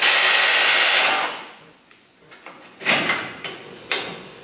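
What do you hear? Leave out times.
Pneumatic air hammer with a chisel bit hammering on the steel inner sleeve of a leaf-spring shackle hanger bushing, peeling up the sleeve's edge to work it loose. It runs loud in bursts.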